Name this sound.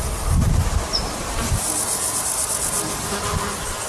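insect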